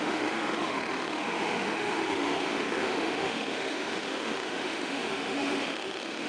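Engines of a pack of small Bandolero race cars running at speed around a short oval, a steady, loud engine noise with the cars passing one after another.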